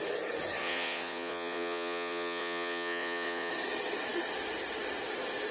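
Hair dryer running with a steady rushing hiss, blowing air into a balloon taped over its nozzle.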